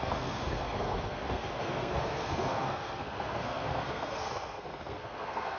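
Toronto subway Bombardier T1 train running out of the station, a steady rumble that slowly fades.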